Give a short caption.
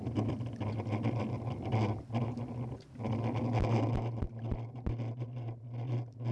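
Underwater sound in a harbour.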